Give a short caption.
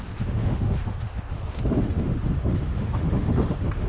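Strong gusting wind buffeting the microphone, a loud low rumble that swells and eases with each gust.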